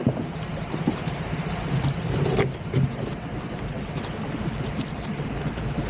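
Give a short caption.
A boat engine running steadily under a loud, constant rushing noise, with a faint low hum.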